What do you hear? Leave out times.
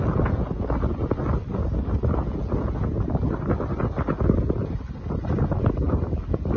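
Wind buffeting the microphone outdoors.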